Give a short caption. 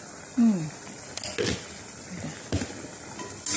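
Metal ladle stirring in a metal wok of meat simmering in soy sauce over a light sizzle.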